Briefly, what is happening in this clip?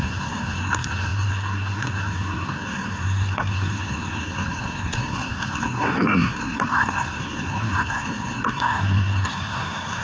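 Steady high-pitched insect trilling over a low hum, with scattered sharp clicks and knocks.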